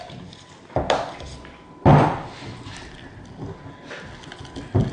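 Silicone spatula stirring sticky slime in a ceramic bowl, with a few sharp knocks against the bowl, the loudest about two seconds in.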